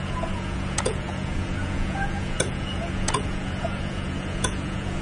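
Computer mouse button clicking: four sharp single clicks at uneven intervals while wires are placed and bent in a circuit editor. A low steady hum runs underneath.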